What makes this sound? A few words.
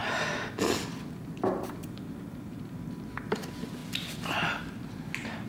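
sniffling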